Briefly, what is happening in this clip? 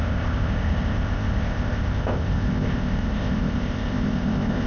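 Komatsu PC45 mini excavator's diesel engine running steadily as the machine lifts and swings a concrete U-drain section.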